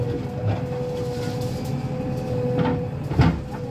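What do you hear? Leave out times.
JCB 3DX backhoe loader running under load as it works its bucket against brick walls, a steady engine and machine sound with a slightly wavering whine.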